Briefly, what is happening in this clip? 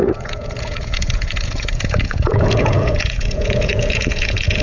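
Underwater water noise picked up by a diver's camera.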